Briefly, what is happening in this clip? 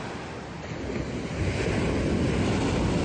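Sea waves washing onto a beach, with wind buffeting the microphone.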